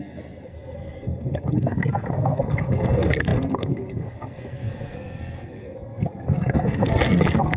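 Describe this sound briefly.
Scuba diver breathing underwater through a regulator.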